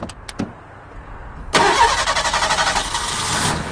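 A car's ignition key clicks in the lock, then about two seconds in the starter cranks the engine with a fast, even chatter for about two seconds, and the engine catches and settles to a steadier run near the end.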